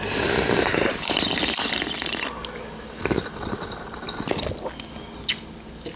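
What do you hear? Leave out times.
Tea being slurped noisily from small tasting cups, the air drawn through the liquid with a drawn-out hiss.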